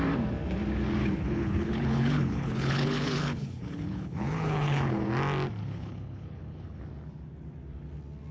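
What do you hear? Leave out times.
Sand rail engines revving hard, the pitch rising and falling again and again as the cars accelerate and slide across the sand.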